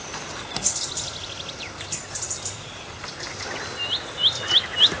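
Songbirds singing around the pond: a quick run of short descending chirps about a second in, then four rising whistled notes near the end, over a faint steady outdoor background.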